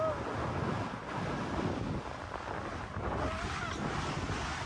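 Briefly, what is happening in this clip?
Rushing wind on the microphone and snow hiss as a snow tube slides fast downhill.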